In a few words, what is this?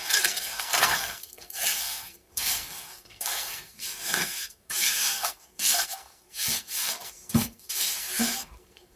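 scraping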